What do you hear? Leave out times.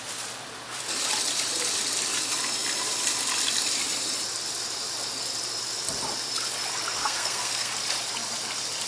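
Kitchen tap water running into a steel bowl of raw pork hocks in a stainless steel sink, splashing over the meat as it is rinsed.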